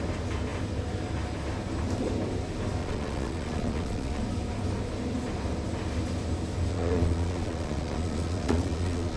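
1981 KONE elevator car travelling in its shaft: a steady low hum of the running drive, with a few faint clicks and rattles from the car, one shortly after the start and one near the end.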